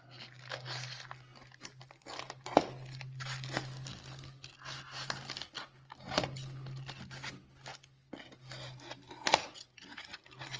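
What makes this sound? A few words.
packaging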